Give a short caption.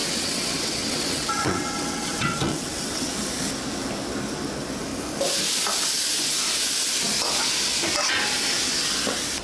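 Busy restaurant kitchen: food sizzling on a hot pan over the range, with metal plates and utensils clattering.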